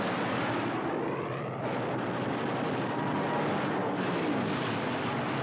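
Propeller fighter aircraft engines droning loudly in flight, the pitch dropping twice as planes pass by.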